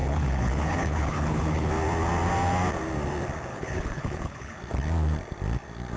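Racing quad's engine heard from the rider's helmet, pulling hard with its pitch climbing for about three seconds, then backing off and coming back on the throttle in short bursts.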